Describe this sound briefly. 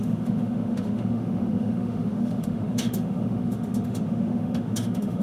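Steady low hum that does not change, under scattered light clicks and taps of small metal parts and hand tools being handled while screws and rod fittings are fastened to an aluminium frame.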